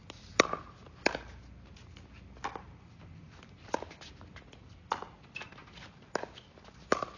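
Pickleball paddles hitting a plastic pickleball back and forth in a fast rally: a string of sharp pops roughly every second, some loud and others fainter.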